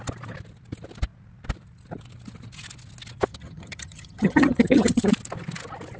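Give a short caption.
Rapid, irregular clicking and pattering of small laser-cut wooden kit parts being handled and fitted on a table, sped up many times over.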